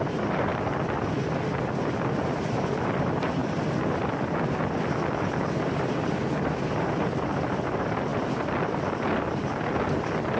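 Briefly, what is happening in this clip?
Steady wind rush buffeting the microphone over the running noise of a passenger train at speed, heard from an open door of a moving coach of the Karakoram Express.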